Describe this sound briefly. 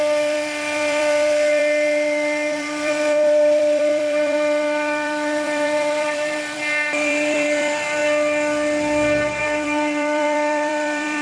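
A CNC router's spindle running with a steady high whine as its bit cuts grooves into a solid wood door panel, with a hiss of cutting noise under the whine.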